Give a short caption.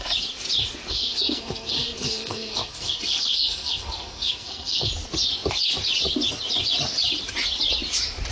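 A knife and fork cutting through a baked meat bread on a wooden board, with a few sharp knocks of the blade on the board.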